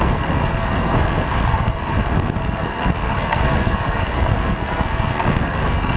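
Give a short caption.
Steady wind rush and road rumble on a bicycle-mounted action camera's microphone while riding on asphalt, with a few faint knocks from bumps in the road.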